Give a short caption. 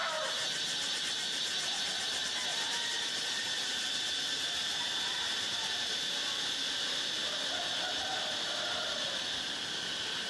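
Steady high-pitched drone of an insect chorus.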